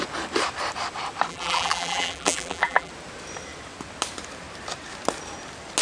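Serrated knife sawing through a red bell pepper on a wooden cutting board: scraping strokes with sharp taps of the blade on the board, the loudest about two and a half seconds in and a quick cluster near the end.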